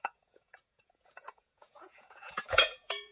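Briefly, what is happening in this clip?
A metal gelatin ring mold and a ceramic plate clinking and knocking as set gelatin is turned out of the mold: a few light clicks.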